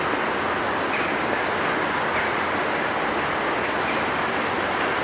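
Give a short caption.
Škoda class 163 electric locomotive drawing a passenger train slowly into the station: a steady, even running noise with a few faint, short high squeaks scattered through it.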